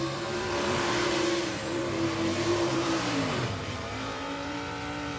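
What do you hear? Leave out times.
Remote-control toy car's electric motor and gears whining as it drives, the pitch dipping and rising again and again as it slows and speeds up.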